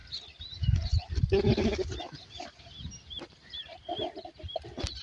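A goat bleats about a second in, and again briefly near the end, with small birds chirping repeatedly in the background.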